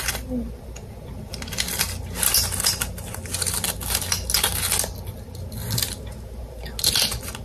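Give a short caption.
Intermittent short rustles and clicks of small objects being handled, such as paper or packaging being cut, torn or crinkled, over a low steady room hum.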